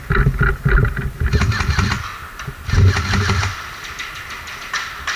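Handling noise on a body-worn camera as the player moves: irregular low thumps of footsteps and gear knocking, with a louder thump about three seconds in, then a quieter hiss.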